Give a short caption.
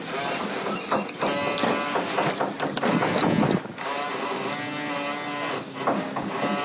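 Repeated scraping and rubbing on cement plaster.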